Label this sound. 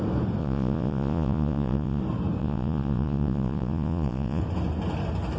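car engine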